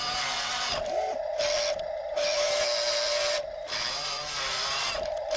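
Electric drive motors and gearing of a radio-controlled toy wheel loader whining as it drives and pushes dirt with its bucket. The whirr starts and stops in short spurts every second or so as the controls are worked.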